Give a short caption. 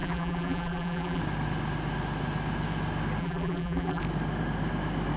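British Rail Class 319 electric multiple unit pulling out and passing close by.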